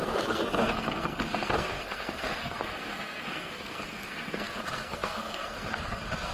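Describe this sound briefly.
Mountain bike descending a dirt singletrack: tyres rolling over dirt and roots, with many short knocks and rattles from the bike, and wind rushing over the microphone.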